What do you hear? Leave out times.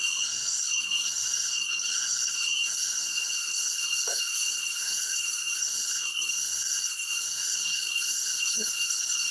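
A steady, shrill insect drone with a faint pulse, with a few light knocks and clicks.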